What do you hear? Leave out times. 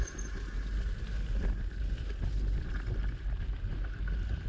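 Mountain bike riding along a rough dirt singletrack, with scattered rattles and clicks from the bike over the uneven trail. Wind rumbles on the microphone.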